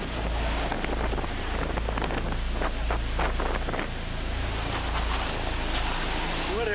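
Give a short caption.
Strong storm wind buffeting the microphone on a ship's open deck. It cuts in suddenly and runs as a loud, gusting low rumble under a rushing hiss of wind and rough sea.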